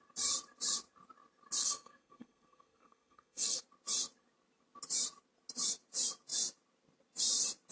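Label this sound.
spray paint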